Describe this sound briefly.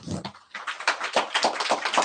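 Close rustling and scraping right at the microphone as a flower garland is placed around a seated man's neck and a person leans in over the mic.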